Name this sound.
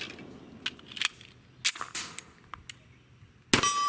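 pistol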